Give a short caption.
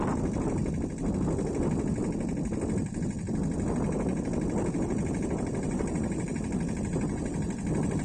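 Small farm tractor engine running steadily under load, pulling wooden blade hoes between crop rows.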